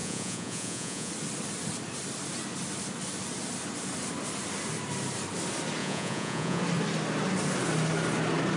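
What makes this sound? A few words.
airbrush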